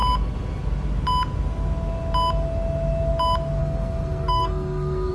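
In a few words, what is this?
patient monitor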